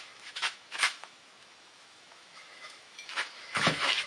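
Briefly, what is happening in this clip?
Scattered scuffs and scrapes as a rusty GM 14-bolt rear axle is rolled and dragged across a concrete floor, mixed with shoe steps.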